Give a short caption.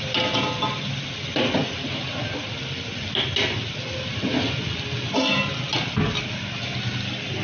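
Oil sizzling faintly in a wok as mushroom fritters are lifted out with a metal spatula, which clinks and scrapes sharply against the wok about a dozen times.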